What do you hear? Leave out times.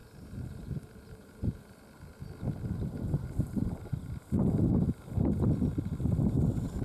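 Wind gusting over the microphone.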